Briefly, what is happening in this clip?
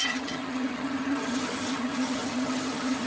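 Hagfish roasting on a wire grill over a straw fire.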